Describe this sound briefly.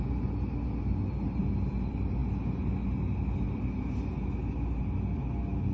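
Interior running noise of a JR Yamanote Line commuter train.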